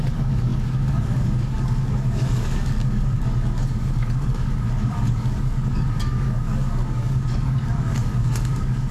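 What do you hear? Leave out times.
Steady, loud low drone of a tabletop yakiniku grill's built-in smoke extraction fan running, with a few light clicks of metal tongs on the grill.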